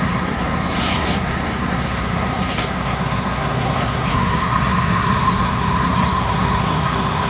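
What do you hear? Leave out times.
Vacuum cleaner running steadily as its hose and narrow crevice nozzle are worked over car floor carpet.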